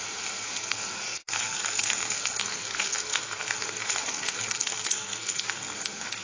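Round dried red chillies sizzling and crackling in hot sesame oil with curry leaves, in a steel pan taken off the heat for a pickle tempering, while a steel ladle stirs them. The sizzle drops out briefly about a second in.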